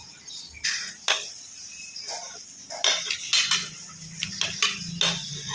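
Sharp metal clicks and clatter, about eight in all, as a stovetop sandwich maker is opened and handled to take out the cooked sandwich.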